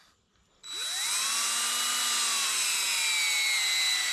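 A DeWalt 20V cordless drill driving a 2-inch screw-in barbed-wire fastener into a tree trunk, starting about a second in. The motor's whine rises quickly, then slowly drops in pitch as it comes under load.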